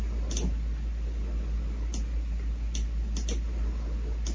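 Computer mouse clicking: about seven short, single clicks at irregular spacing, over a steady low hum.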